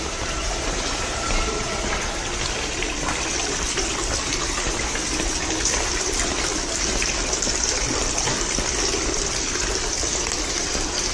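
Steady splashing rush of running or falling water, with a couple of short clicks near the end.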